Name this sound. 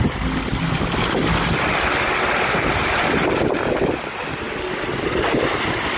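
wind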